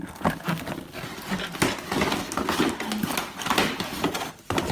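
Cardboard packaging and a hard plastic toy wristband being handled: rustling with many sharp clicks and knocks.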